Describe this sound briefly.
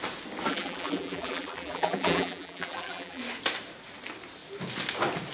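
Bible pages being turned and rustling.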